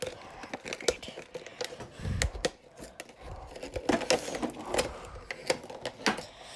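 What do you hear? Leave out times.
Hands working at a cardboard action-figure box to get the tape off and open it: irregular scratching, clicking and rustling of cardboard and tape, with a couple of dull bumps against the box.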